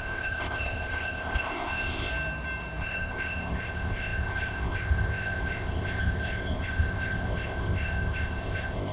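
Grade-crossing warning bell ringing steadily as the gates lower, until about eight and a half seconds in when the gates are down, over the low rumble of CSX diesel locomotives approaching slowly.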